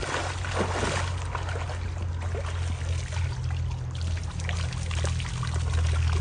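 Creek water trickling and splashing, with a steady low hum underneath.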